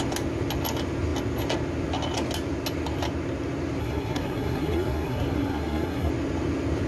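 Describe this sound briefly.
Brake lathe running steadily while a brake rotor is refaced, a steady hum with scattered light clicks and ticks.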